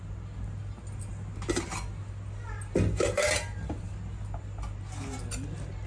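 Metal kitchen utensils and cookware clinking, a few sharp knocks about two and a half seconds in, over a steady low hum.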